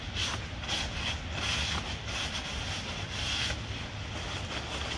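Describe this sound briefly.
A cloth rubbing and wiping over a car's bare rear wheel hub, cleaned with aerosol brake cleaner, in repeated hissy strokes over a steady low rumble.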